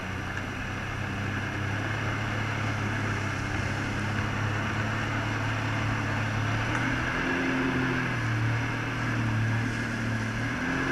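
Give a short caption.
Jet ski engine running and revving up and down as the throttle drives water through the hose to a flyboard, over a steady hiss of spray and wind.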